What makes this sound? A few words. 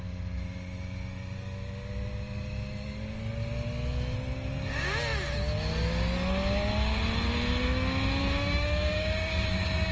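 engine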